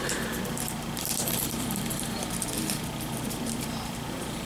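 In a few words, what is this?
aluminum foil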